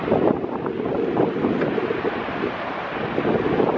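Wind blowing across the microphone, a steady rushing rumble with no voice.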